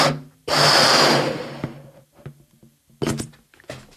Inflating Balloon
Inflating a ballon by mouth
Balloon, Air, Inflate, expand